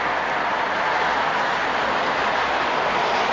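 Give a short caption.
Small Renault hatchback driving slowly over wet, slushy pavement.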